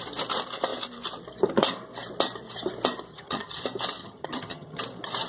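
Aluminium cupcake tins clattering against each other and the metal air fryer basket as they are tipped out hot: a series of irregular metallic knocks and clinks.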